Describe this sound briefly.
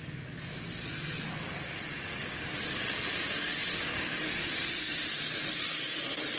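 Electric radio-controlled drift car on a D-Like Re-R Hybrid chassis drifting on asphalt, its hard plastic tyres hissing and scraping as it slides.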